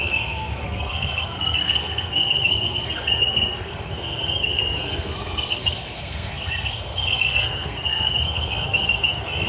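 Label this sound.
insects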